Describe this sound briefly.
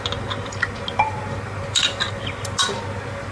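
A metal spoon clinking and tapping against a glass bowl in a handful of sharp, separate clicks, as soaked basil seeds are scraped out of it.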